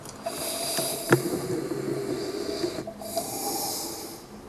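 A man's loud breathing through the nose as he sips red wine from a glass: two long, hissing breaths, with a single sharp click about a second in.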